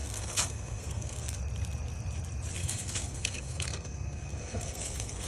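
Scattered crackles and short rustles of dry leaf litter being stepped on and brushed, over a steady low rumble.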